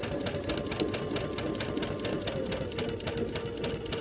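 Domestic sewing machine stitching a seam through cotton quilting fabric: a steady motor hum with even needle strokes, about six a second. The motor pitch drops slightly about three seconds in.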